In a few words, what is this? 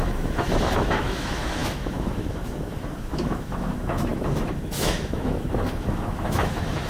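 roller coaster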